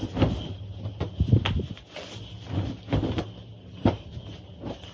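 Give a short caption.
Soft irregular thumps and rustles of a heavy blanket being handled and folded, mixed with footsteps, about a dozen in all, over a steady low hum.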